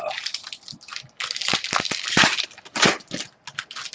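A foil trading-card pack wrapper being torn open and crinkled, as a quick run of sharp crackles and rips with the loudest tears about two and three seconds in.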